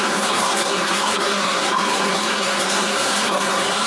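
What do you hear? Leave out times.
Scissors cutting through doubled paper: faint irregular snips and paper rustles over a steady low electrical hum.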